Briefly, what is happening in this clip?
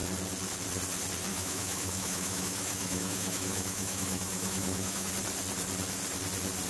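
Steady electric hum of an ultrasonic water-tank setup with its liquid-circulation pump, several even tones stacked together over a hiss of running water, with a thin high whine above. The sound cuts out for an instant late on.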